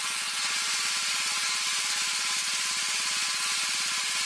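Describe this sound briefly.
Weima WM 900 walk-behind tiller's 7 hp engine running steadily under load while its rotary tines work hard, compacted soil, with a few faint sharp ticks now and then.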